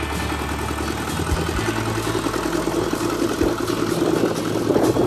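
Kubota walking tractor's single-cylinder diesel engine running under load while ploughing, growing louder and rougher about three and a half to four and a half seconds in.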